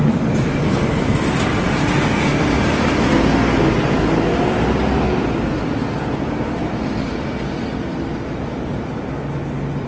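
Kawasaki T-4 jet aircraft passing overhead: a broad, steady jet roar that fades away over the second half.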